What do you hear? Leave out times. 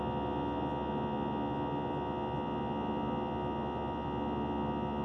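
Airbus A320 jet engines at climb power heard from inside the cabin: a loud, steady drone carrying several held tones, with a slow, regular pulsing in the low hum.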